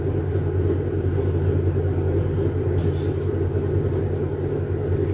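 Steady low background hum and rumble. About three seconds in come a few faint, brief rustles as a mandarin orange is peeled by hand.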